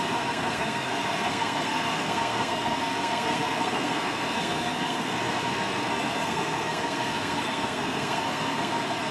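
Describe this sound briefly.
Steady low rumble and hiss like an engine idling nearby.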